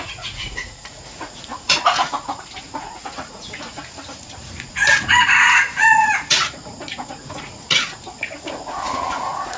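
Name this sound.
rooster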